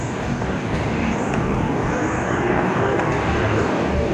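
Steady background hum of road traffic, with a small bird giving short rising chirps several times.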